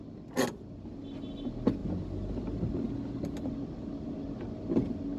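Car engine idling, heard from inside the cabin as a steady low hum, with a few sharp knocks and a short high beep about one and a half seconds in.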